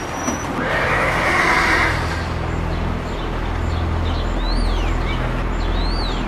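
A horse neighing briefly about a second in, then a steady low hum with a few short, high, arching chirps near the end.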